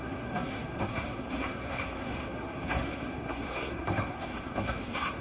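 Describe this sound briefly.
Wooden spoons stirring a simmering sauce in a stainless steel saucepan and sesame seeds in a frying pan, with scattered knocks and scrapes of the spoons against the pans over a steady low hiss.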